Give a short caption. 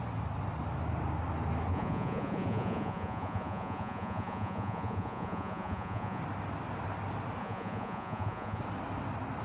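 Steady road traffic noise: cars and other vehicles running past on a busy boulevard.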